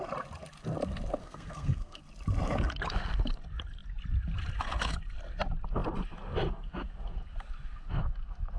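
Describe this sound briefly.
Sea water splashing and gurgling as a wet gill net is hauled over the side of a small outrigger boat, with many irregular splashes and knocks.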